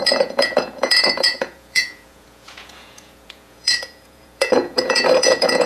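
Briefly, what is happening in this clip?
Rapid clinking of a stirrer against the inside of a glass stein, mixing caustic soda into water, in two long bouts with a couple of single clinks between them.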